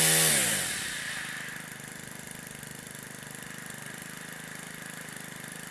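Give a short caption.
Makita MM4 four-stroke brush cutter engine (MEM2651UHT, 26 cc) idling.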